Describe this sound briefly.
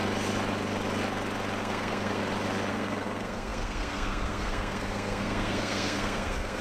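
Fairchild Swearingen Metroliner's twin Garrett TPE331 turboprops running at taxi power: a loud, steady propeller hum and engine whine.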